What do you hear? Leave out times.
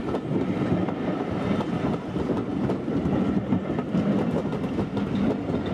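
Bulleid Battle of Britain class steam locomotive 34070 Manston, a three-cylinder Pacific, running past with its train: a steady rumble and the clatter of the coaches' wheels over rail joints, fading as the train draws away.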